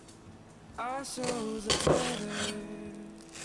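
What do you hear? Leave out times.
Chef's knife slicing through an onion and striking a wooden cutting board. First come a few separate firm cuts.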